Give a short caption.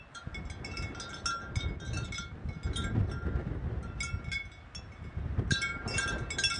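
Wind chimes ringing irregularly at a few fixed pitches as gusts stir them, with storm wind buffeting the microphone in surges.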